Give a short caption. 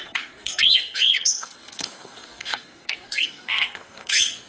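Pet budgerigar warbling and chattering: a fast, continuous jumble of short chirps, clicks and squawks.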